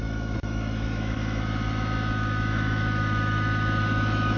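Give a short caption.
A vehicle engine running steadily while it tows a loaded utility trailer.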